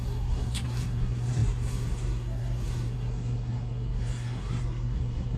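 Steady low hum of a car running, heard inside its cabin, with a single sharp click about one and a half seconds in.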